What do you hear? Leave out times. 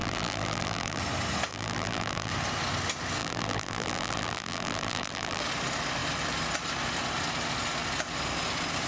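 Track-maintenance machinery engines running steadily.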